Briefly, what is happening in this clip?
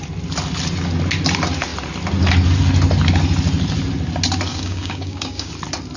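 Raw mutton being mixed by hand with spice paste in a steel bowl: wet squelching and scattered clicks of meat and fingers against the metal.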